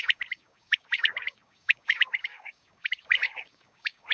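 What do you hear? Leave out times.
Quail calling over and over: short, high, clipped notes in clusters, some in quick runs of three to five notes, with brief pauses between bouts.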